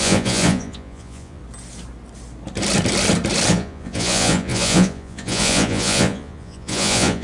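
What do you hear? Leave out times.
Industrial single-needle sewing machine topstitching a blouse collar in about a dozen short runs of fast stitching, stopping and starting as the fabric is guided round the edge. A steady low motor hum carries on between the runs.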